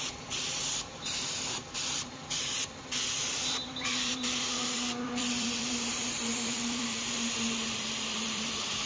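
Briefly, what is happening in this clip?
Black paint being sprayed onto a motorcycle alloy wheel: a loud hiss in repeated passes, cut by many brief stops.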